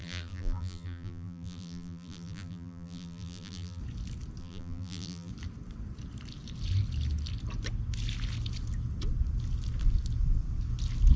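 Water splashing and dripping onto garden soil as lettuce is watered, coming in short irregular spurts over a low rumble that grows louder about halfway through.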